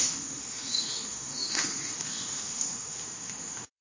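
A short rushing burst at the start, then a single sharp snap a little under two seconds in, over faint bird chirps and a steady faint high hiss. The sound cuts off abruptly just before the end.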